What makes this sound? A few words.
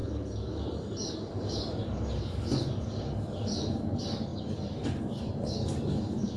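bird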